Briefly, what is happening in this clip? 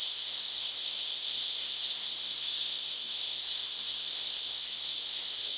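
Blackish cicada (Cryptotympana atrata) calling.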